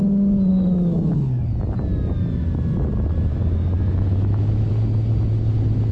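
Electric motor and propeller of an OMP Bighorn RC airplane, heard from on board. The drone drops in pitch about one and a half seconds in as the throttle comes back, then holds steady at a lower note, with air rushing past.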